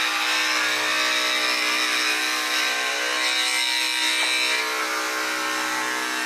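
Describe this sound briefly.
Corded electric dog grooming clippers, fitted with a 30 blade and guard comb, running steadily as they are drawn down a goldendoodle's back.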